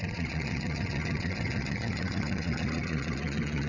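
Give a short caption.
Ford LTD's straight-piped, true-dual-exhaust 302 small-block V8 running loud at the tailpipe and being revved, its note stepping up and down several times.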